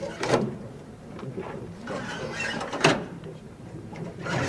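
Sharp knocks and light rattling from metal-framed rocket-protection net panels as they are handled and fitted onto an armoured vehicle. There are three louder knocks: about half a second in, about three seconds in, and near the end.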